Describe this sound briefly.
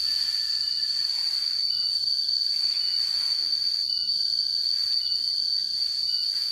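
Insect trilling continuously on one steady high note.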